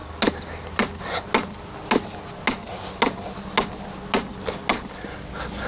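A hammer striking the top of a 3/8-inch steel rebar stake, driving it down into the ground: ten sharp metallic strikes at an even pace of about two a second, stopping about four and a half seconds in.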